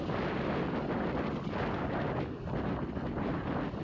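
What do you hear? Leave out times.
Wind rushing over a helmet-mounted camera's microphone as a BMX rider rides the track at speed, a loud, steady rushing noise.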